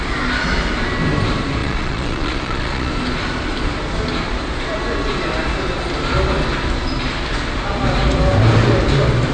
家樂福淡新店, 淡水區, New Taipei City - Escalator and Stroller
In supermarkets, Escalator and Stroller
New Taipei City, Taiwan, 11 March 2016